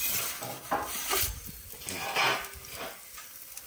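A metal pizza peel scraping and clinking on the stone floor of a gas pizza oven as the pizza is lifted and turned. A few short scrapes, the longest about two seconds in.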